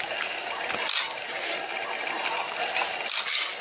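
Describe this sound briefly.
A leopard and a porcupine scuffling at close quarters: about eight short rustling, rattling bursts of quills and paws on the ground.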